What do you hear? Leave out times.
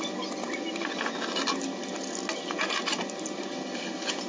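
A sheet of shiny metallic foil crinkling and rustling as it is handled, trimmed with a utility knife and pressed flat by hand: many small irregular crackles and clicks over a faint steady hum.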